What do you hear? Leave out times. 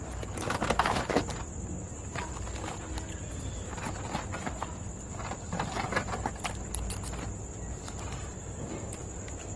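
Outdoor ambience: a steady high-pitched insect drone.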